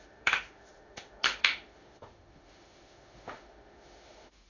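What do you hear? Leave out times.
Neck and finger joints being cracked by hand: a series of sharp pops in small clusters.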